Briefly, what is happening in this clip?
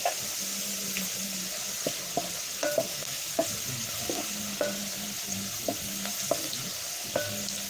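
Chopped red onions sizzling in hot oil in a metal pot, with a wooden spoon scraping and knocking against the pot as they are stirred.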